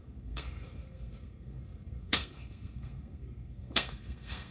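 Three short, sharp hand taps about a second and a half apart, over a low steady room hum.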